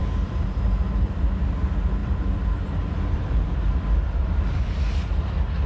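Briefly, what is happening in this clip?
Freight cars of a slow-moving train rolling past close by: a loud, steady rumble of steel wheels on the rails, with a few short knocks along the way.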